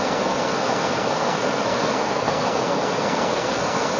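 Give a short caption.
Steady rush of white water pouring down a smooth granite slab, a fast cascading stream.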